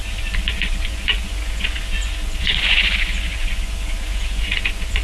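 Woodpeckers pecking at suet in a wire cage feeder: scattered light taps and ticks, with a brief rustle about halfway through. A steady low electrical hum runs underneath.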